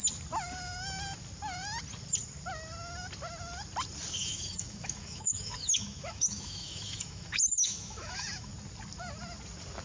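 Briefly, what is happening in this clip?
Young macaque squealing and crying: a string of short, shrill calls that rise and fall in pitch.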